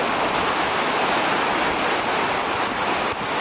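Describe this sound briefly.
Nevada Fall and the Merced River's whitewater below it: a loud, steady rush of falling and tumbling water.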